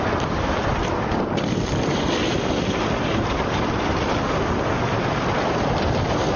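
Steady wind buffeting a moving microphone, mixed with the hiss and scrape of snowboards sliding over packed snow.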